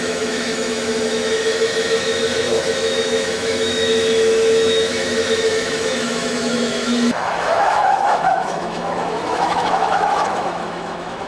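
Van de Graaff generator running with its drive motor and belt, a steady electrical hum with a faint hiss, while it lights a fluorescent tube held near its sphere. About seven and a half seconds in, the hum cuts off abruptly and an uneven rushing sound takes over.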